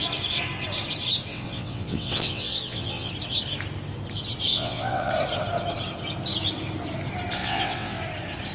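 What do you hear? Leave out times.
Small birds chirping steadily in the background, many short high calls.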